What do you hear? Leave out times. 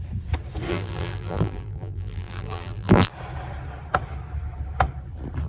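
Handling noise from the recording phone being propped up on a desk.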